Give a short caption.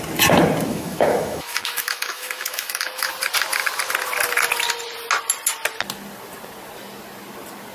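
A metal can being handled and its pressed-in lid worked off.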